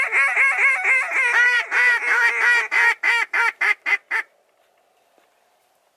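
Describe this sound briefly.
Handheld duck call blown in a fast run of loud, nasal quacks.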